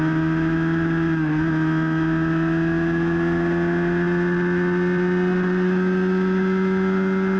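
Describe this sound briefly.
Small race motorcycle's engine heard onboard, revs dipping and climbing again several times through corners.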